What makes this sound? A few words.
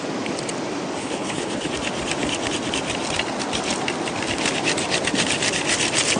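knife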